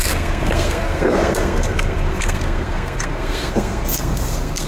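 People eating noodles straight from their plates with their mouths: chewing, slurping and many small wet clicks, with two louder mouth noises about a second in and near the end, over a steady low hum.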